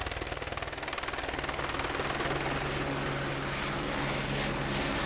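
Helicopter flying in and setting down on a pad close by: the rapid beat of its main rotor over a steady low engine hum, growing a little louder as it comes in.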